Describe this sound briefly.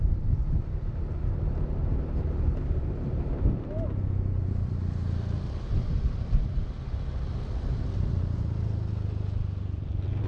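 Steady low rumble of inline skate wheels rolling over rough concrete, mixed with wind buffeting the microphone at skating speed.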